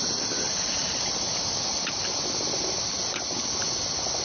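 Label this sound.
steam engine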